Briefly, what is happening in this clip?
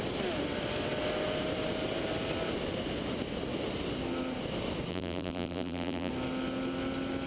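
Porsche 911 GT3 RS's flat-six engine at full throttle on track, its pitch climbing through each gear and dropping sharply at every shift, over a steady rush of wind and tyre noise on the outside-mounted microphone.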